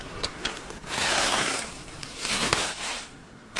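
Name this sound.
bag of ice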